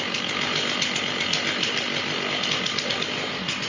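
Stihl MS660 two-stroke chainsaw engine idling steadily, warming up just after a cold start.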